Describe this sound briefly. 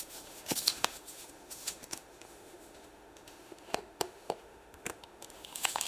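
Small plastic Shopkins Chef Club jar being handled and opened: scattered clicks and taps of hard plastic.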